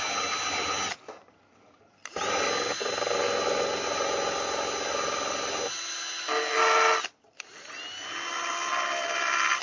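Small electric motor, like a hand power tool, running in three bursts that each stop abruptly. Its pitch shifts partway through the second burst, and the third starts with a rising whine as the motor spins up.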